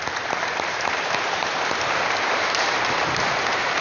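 Audience applause: a few separate claps at first, quickly filling into steady clapping from many hands.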